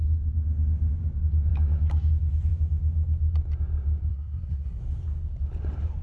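A steady, fluttering low rumble with a few sharp clicks of small steel parts being handled, as the bridge pin is fitted into a sidelock shotgun's action.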